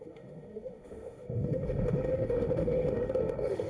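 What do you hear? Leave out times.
A scuba diver breathing through a regulator underwater.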